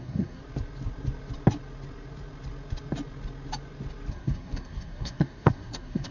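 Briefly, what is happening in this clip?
Kitchen knife chopping simmered beef tendon on a plastic cutting board.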